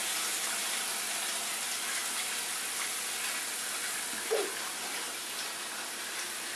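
Kitchen tap running steadily into the sink. About two-thirds of the way through, a toddler gives one short, pitched vocal sound.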